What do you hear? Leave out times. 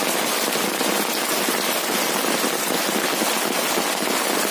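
Heavy rain falling steadily on banana leaves, grass and wet muddy ground, as an even, dense hiss.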